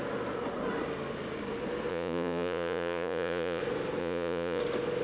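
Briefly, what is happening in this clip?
Suzuki SV650's V-twin engine running at a steady, even pitch while riding, with a constant rush of wind and road noise over it.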